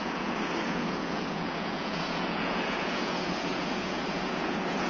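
Steady rush of street traffic, with cars and streetcars on the road. It swells slightly near the end as a streetcar draws closer.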